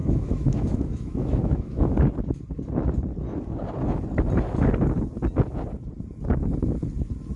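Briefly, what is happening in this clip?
Wind buffeting the microphone: a gusty low rumble that swells and drops unevenly.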